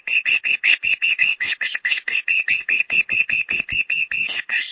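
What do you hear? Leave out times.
Osprey calling: rapid runs of shrill, whistled chirps in four bouts.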